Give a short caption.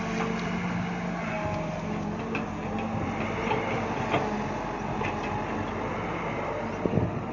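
Sumitomo crawler excavator's diesel engine running steadily under hydraulic load as the bucket digs and dumps soil.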